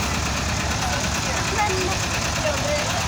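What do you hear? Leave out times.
Volkswagen Kombi van's engine idling steadily, with faint chatter of voices over it.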